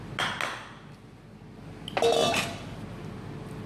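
Kitchenware being handled on a table: two light clinks, then about two seconds in a louder metallic clatter with a brief ring, as a stainless steel mixing bowl is moved and set down.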